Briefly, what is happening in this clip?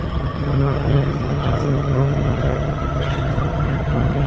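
Southeastern electric train running, heard from inside the carriage: a steady low rumble of wheels on the track, with a motor whine that rises slowly in pitch as the train gathers speed.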